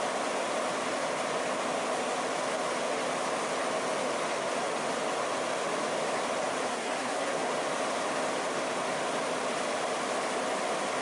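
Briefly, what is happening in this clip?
Fire truck engines running.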